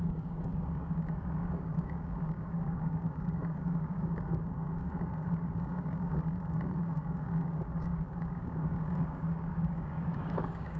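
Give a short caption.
Steady wind rush buffeting the microphone of a bike-mounted camera while riding a bicycle along a road, a continuous low rumbling noise.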